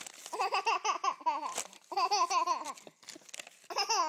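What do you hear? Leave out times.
Baby laughing hard in four long bursts of rapid, breathy giggles, each broken into quick pulses.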